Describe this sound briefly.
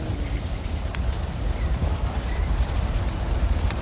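Side-by-side UTV engine rising and falling in pitch as the throttle comes on and off several times, over a steady rush of tyre and wind noise.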